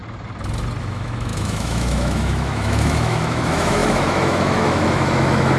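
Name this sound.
tractor engine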